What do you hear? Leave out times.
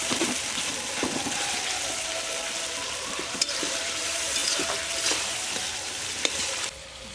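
Spice paste (masala) sizzling in oil in a large aluminium kadai while it is fried down, stirred and scraped with a metal spatula, with a few sharp clicks of the spatula against the pan.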